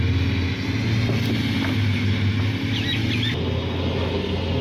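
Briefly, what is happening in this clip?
Engine of a heavily loaded goods truck running steadily as it drives slowly across a field.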